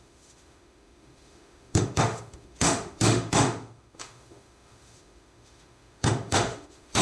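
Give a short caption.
Claw hammer driving nails into a wooden board.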